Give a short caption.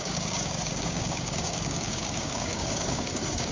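A vehicle engine running steadily, with a constant low hum and no distinct events.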